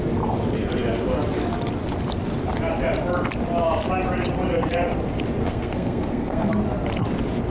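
A person chewing a mouthful of creamy mac and cheese, with a few sharp clicks of a metal fork against the dish, the loudest one near the end.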